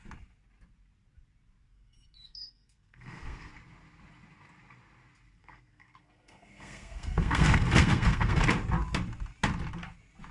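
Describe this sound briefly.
Hotpoint Ariston front-loading washing machine running an unbalanced load, with its tachometer disconnected and one shock absorber removed.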